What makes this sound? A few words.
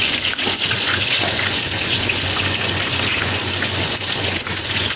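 frying fish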